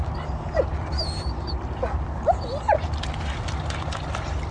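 A dog whining in several short, high, squeaky whimpers through the middle of the clip, over a steady low rumble.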